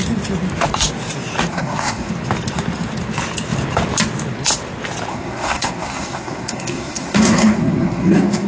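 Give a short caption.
Split firewood crackling and popping as it burns in a small wood stove's firebox, with irregular sharp snaps, some louder than others.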